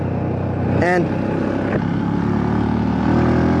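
Engine of a carbureted Rusi Classic 250 motorcycle running steadily under way, its note rising a little near the end as the bike speeds up.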